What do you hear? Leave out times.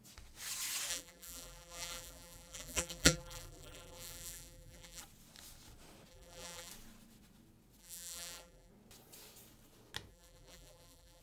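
LEGO 1x4 and 1x6 plastic plates being handled and fitted together by hand: soft rustling and sliding of the pieces, broken by a few sharp plastic clicks as plates snap on.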